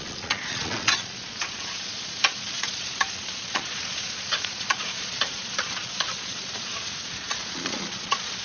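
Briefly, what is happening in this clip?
Oyster omelette of egg and oysters frying in a large black pan, sizzling steadily. A metal spatula scrapes and clacks against the pan many times as it is worked.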